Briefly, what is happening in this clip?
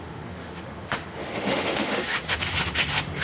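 A heavy tractor tire being swung around a man's waist.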